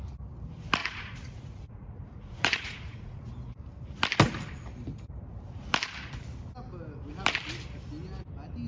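Baseball bat hitting balls during batting practice: seven sharp cracks, about one every second and a half, each trailing off briefly.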